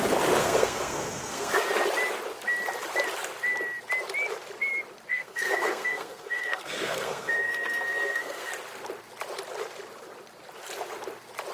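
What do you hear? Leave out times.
Small waves lapping and washing against a concrete pier and the rocky shore, rising and falling unevenly.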